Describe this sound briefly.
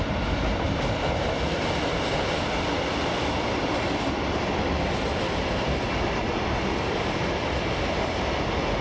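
Empty freight train of self-discharging hopper wagons rolling past at speed behind a Class 185 electric locomotive.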